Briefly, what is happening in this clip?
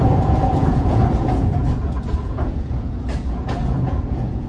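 Passenger train carriage running on the rails, heard from inside: a steady low rumble with scattered clicks and knocks as the wheels pass over rail joints.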